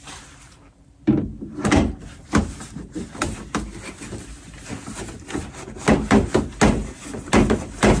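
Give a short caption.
Irregular knocks and thumps of items being handled and set down on a stainless steel work counter, mixed with rubbing as the counter and equipment are wiped down.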